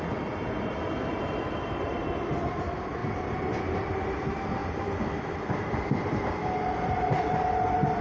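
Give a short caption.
Suburban electric local train running, heard from inside the carriage by an open window as it pulls out and gathers speed: a dense rumble of wheels on the rails with faint rail-joint knocks.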